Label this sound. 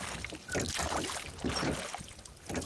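rowboat oars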